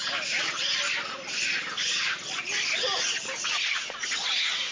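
A troop of long-tailed macaques screaming in alarm, many harsh shrieks overlapping one after another.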